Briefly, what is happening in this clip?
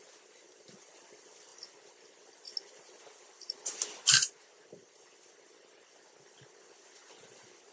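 Hands and small fly-tying tools working at a vise: scattered soft clicks and rustles over a faint steady hiss.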